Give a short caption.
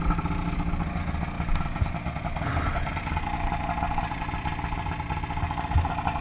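Ski-Doo snowmobile's Rotax 583 two-stroke twin running steadily at idle while the sled sits stuck in the snow.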